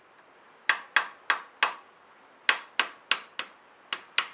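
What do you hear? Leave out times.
Sharp knocks, about sixteen in quick groups of two to four, from a hand tool tapping on a Kohler K341 engine's carburetor as it is worked off the engine.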